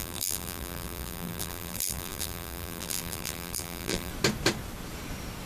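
Bonsai pruning scissors snipping twice through the leaves and twigs of a Korean hornbeam, two sharp clicks about a second and a half apart. They are followed by several lighter clicks and three duller knocks near the end.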